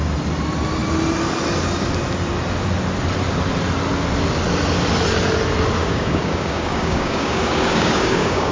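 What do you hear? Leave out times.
City road traffic: a steady rumble of cars driving past on a multi-lane street, with several vehicles swelling up as they pass close and fading away again.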